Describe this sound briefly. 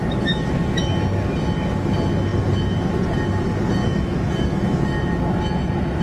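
EMD F7A diesel locomotive's 16-cylinder two-stroke engine running steadily as the locomotive turns on a turntable.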